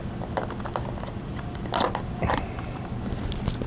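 A clear plastic clip-lid food container is handled and its lid unclipped and lifted open: a few sharp plastic clicks and crackles, the loudest about halfway through.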